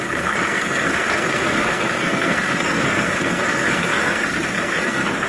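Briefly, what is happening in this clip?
Antique belt-driven lathe running under power with no load: its old electric motor, V-belt on the stepped cone pulleys and spindle turning with a steady mechanical whir. It runs smooth and quiet.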